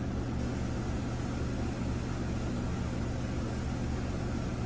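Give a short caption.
Steady low electrical or mechanical hum with even hiss, unchanging throughout; no distinct tool clicks stand out.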